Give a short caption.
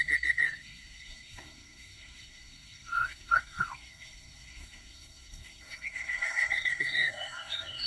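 Common iora (cipoh) singing: clear whistled notes, several sliding sharply downward, broken up by three fast rattling runs of repeated notes, in bursts with short pauses between.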